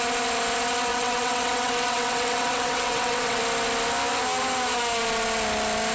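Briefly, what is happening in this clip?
Motor and propeller of a small radio-controlled aircraft, heard very loud and close through its onboard camera, holding one steady pitch.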